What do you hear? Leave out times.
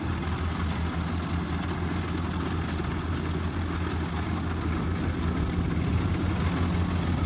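Kubota rice combine harvester's diesel engine running steadily while it cuts and threshes rice, a constant low hum with machinery noise over it.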